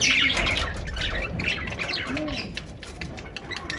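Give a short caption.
Budgerigars chirping and chattering at a seed dish, with many small clicks and short wing flutters among them. A low, repeated cooing runs underneath.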